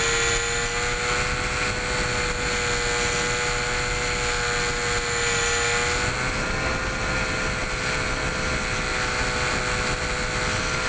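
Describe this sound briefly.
Parkzone Ultra Micro Mosquito's twin small electric motors and propellers running in flight, heard from a camera mounted on the plane. It is a steady high whine whose pitch wavers and dips slightly with the throttle.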